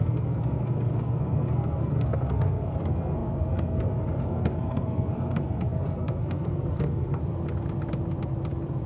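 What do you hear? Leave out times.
Cummins ISL9 diesel engine and ZF Ecolife six-speed automatic transmission of a NABI 40-foot transit bus, heard from inside the cabin as the bus drives.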